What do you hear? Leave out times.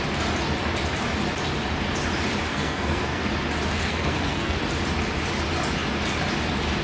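Steady hum and hiss of a fan running, with a few faint light ticks scattered through it.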